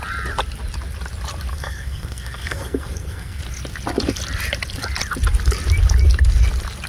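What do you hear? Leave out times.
Wet squishing and clicking of bare hands working a thick flour-and-egg batter into raw whole chickens on a metal plate.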